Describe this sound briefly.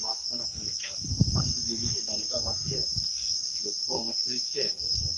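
Steady, high-pitched drone of an insect chorus in the trees, with people's voices talking underneath.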